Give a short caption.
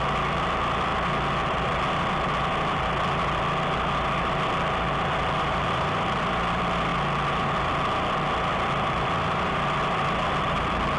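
1999 DR All-Terrain field and brush mower (AT1) engine running steadily and very loud, heard from right at the machine.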